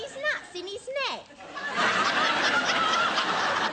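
Studio audience laughing at a joke. The laughter thins for a moment, with a few single laughs standing out, then swells loud again about two seconds in.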